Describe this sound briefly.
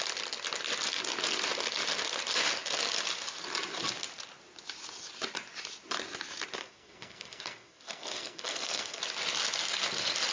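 Clear plastic packaging bags crinkling and rustling as they are handled and opened, broken by a few sharp knocks.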